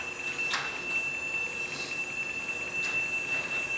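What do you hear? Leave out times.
Craftsman garage door opener closing the door under remote control: the motor and drive run with the door's rattle and a few knocks. Over them sounds a loud, steady high-pitched warning beep, the signal that the door is being closed remotely.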